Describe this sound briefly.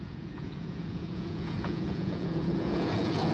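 A train running directly over a phone lying at the track.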